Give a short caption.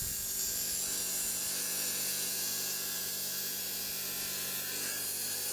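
Electric stone saw running steadily, its blade grinding into a hard agate-filled nodule.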